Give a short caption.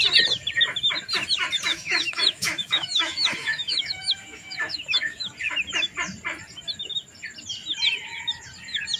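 A flock of young chicks peeping, many short high cheeps overlapping without a break.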